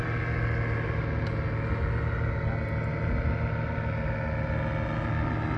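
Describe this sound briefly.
Paramotor engine droning as the powered paraglider flies overhead, a steady engine note whose pitch wavers with the throttle.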